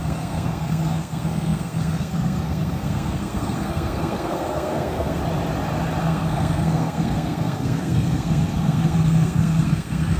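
Twin-engine jet airliner's engines running at low power as it rolls slowly along the runway after landing: a steady low hum over a continuous rumble, growing somewhat louder near the end.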